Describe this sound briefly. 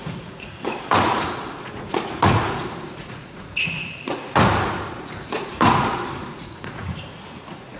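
Squash rally.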